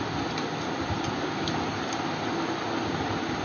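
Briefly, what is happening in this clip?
Steady machine hum of room background noise, with a few faint light clicks from the plastic parts of a keypad phone being handled and fitted together.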